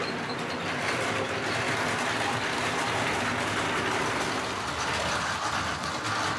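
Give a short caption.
Model trains running on a model railway track.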